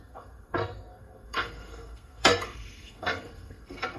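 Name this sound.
knock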